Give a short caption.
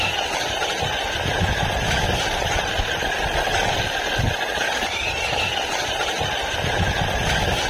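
Toy RC dinosaur monster truck driving on asphalt: its small electric drive motor and gears whir steadily along with tyre noise on the road.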